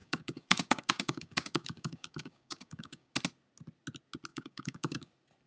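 Typing on a computer keyboard: a fast, irregular run of key clicks with brief pauses, stopping about a second before the end.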